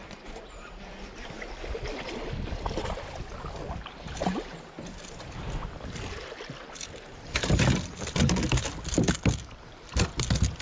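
Water sloshing and knocking around a kayak while a hooked fish is fought at the boat. About seven seconds in, a run of sharp, irregular splashes and knocks begins as the fish is brought in.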